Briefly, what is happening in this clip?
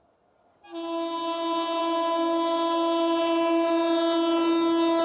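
Indian Railways express locomotive's horn.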